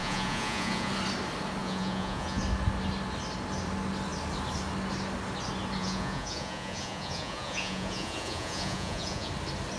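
Background ambience: a steady low hum, with a run of short, high chirps about twice a second starting about three seconds in. There is a brief low thump about two seconds in.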